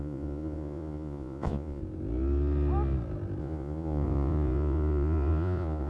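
ATV engine running at a steady pitch, then revving up and down repeatedly from about one and a half seconds in. There is a single sharp knock just before the revving starts.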